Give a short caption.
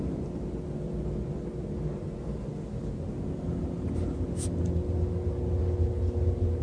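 Steady low hum and rumble of room tone.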